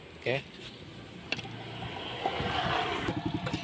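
Motorcycle engine running at idle, a rapid even beat that grows louder from about halfway through.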